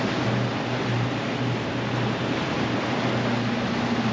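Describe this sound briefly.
Wake water rushing and churning along a boat's hull over the steady hum of twin Mercury Verado V8 outboards at trolling speed.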